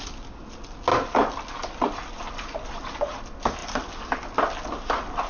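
Spoon stirring minced garlic into a thin soy-sauce marinade in a large plastic mixing bowl: irregular sloshing with sharp clicks of the spoon against the bowl, about two or three a second.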